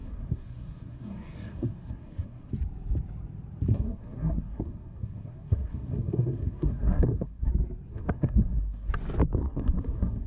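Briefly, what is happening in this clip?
Wind rumbling on the microphone, with clicks, knocks and rustles of rocket parts and a nylon parachute being handled on a table.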